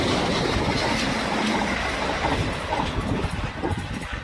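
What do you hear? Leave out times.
Electric train passing close by.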